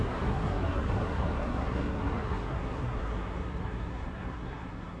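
Steady road-traffic rumble with general city ambience, no distinct single event, gradually fading down over the last couple of seconds.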